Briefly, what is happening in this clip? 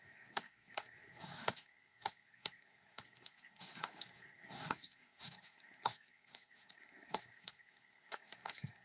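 Irregular small clicks and taps from hand leatherworking: tools and leather being handled and worked.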